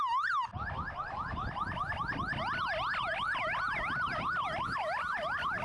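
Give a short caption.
Police escort sirens.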